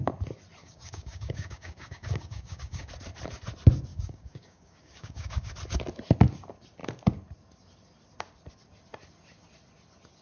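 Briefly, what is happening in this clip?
Cotton cloth buffing wax to a mirror shine on a leather shoe. It starts as a faint, soft rubbing.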